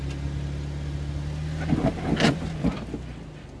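Jeep Wrangler Rubicon engine running low and steady as it crawls over rock, with a short cluster of knocks and scrapes about two seconds in as the Jeep works against the rock ledge.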